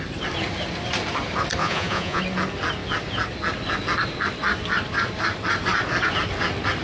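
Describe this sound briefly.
A flock of domestic ducks quacking in a rapid, continuous chatter.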